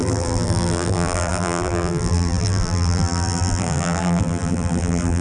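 Can-Am Maverick X RS side-by-side's turbocharged three-cylinder engine revving hard as it claws up a slope, its pitch swinging up and down several times, with the wheels spinning in the leaf litter.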